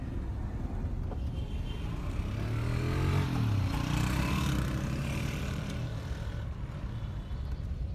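A motorcycle engine passing close alongside, heard from inside a moving car, rising and then falling in pitch as it goes by and loudest in the middle, over the car's steady low road rumble.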